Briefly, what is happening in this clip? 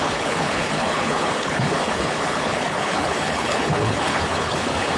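Steady rush of water running through a lake spillway.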